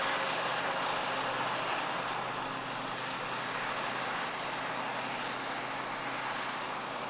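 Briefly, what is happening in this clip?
Krone BiG X forage harvester running steadily while chopping maize.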